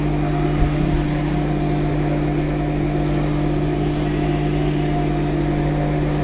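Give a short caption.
Steady low electrical hum in a small room.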